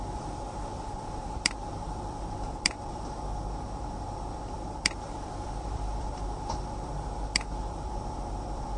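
Computer mouse clicks: four sharp single clicks, a second or more apart, and one fainter one, over a steady background hum and hiss.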